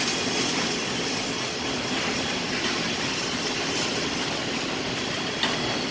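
Electric target carrier running along its overhead track, bringing a paper target back up the shooting lane: a steady mechanical running noise with a few faint clicks.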